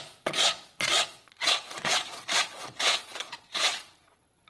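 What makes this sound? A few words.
vegetable peeler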